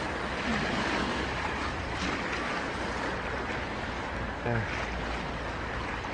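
Lehigh River rapids: white water rushing and splashing around a river tube, heard close to the water surface.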